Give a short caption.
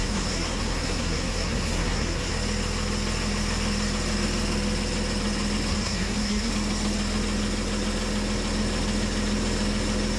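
Cummins diesel engine idling steadily after a cold start.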